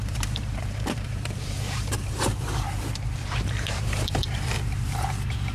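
Ford 7.3 L gasoline V8 idling steadily, heard from inside the cab as a low, even hum. A few sharp clicks sound between about a half and four and a half seconds in.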